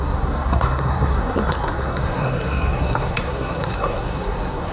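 Wet mouth sounds of a person biting and chewing soft, ripe mango flesh, with scattered small smacks and clicks over a steady low hum.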